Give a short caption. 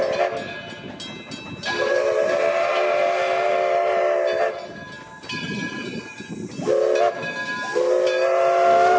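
Steam locomotive running.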